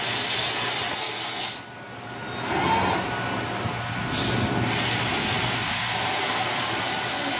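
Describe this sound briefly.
5-axis sheet metal laser cutting steel tubing: a loud, steady hiss while the beam cuts.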